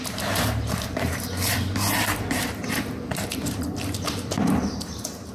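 A hand squishing and kneading a wet, sticky semolina dough in a plastic bowl: irregular squelching and rubbing strokes, with one sharper knock about three-quarters of the way through.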